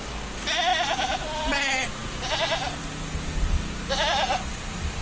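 Goats bleating: four quavering calls of about half a second each.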